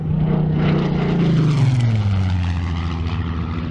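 A WWII propeller-driven fighter's piston engine making a low, fast flypast. The engine note peaks as the plane comes close, then drops clearly in pitch as it passes and goes away.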